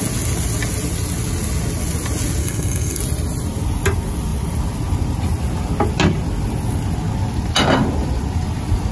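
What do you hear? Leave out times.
Marinated kebab skewers sizzling on a gas barbecue grill: a steady hiss, with a few sharp clicks and two louder cracks late on.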